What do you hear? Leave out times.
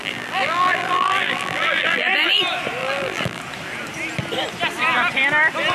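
Many voices shouting and calling across a soccer field during play, overlapping throughout.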